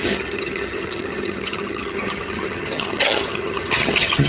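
Tap water running steadily into a stainless steel stockpot full of chopped vegetables. A little over three seconds in comes a sharp metal clank, then a metal ladle clatters against the pot and vegetables.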